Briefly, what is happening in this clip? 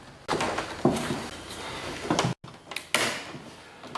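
Plastic interior door trim panel of a Buick LeSabre being worked loose and pulled off the car door, its clips coming free: a string of irregular knocks, clicks and short scrapes.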